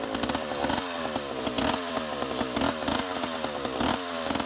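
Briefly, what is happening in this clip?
Large vintage two-stroke felling chainsaw running.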